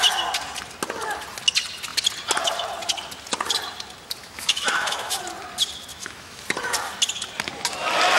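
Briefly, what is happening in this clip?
Tennis ball struck by racquets and bouncing on a hard court during a rally, a string of sharp pops.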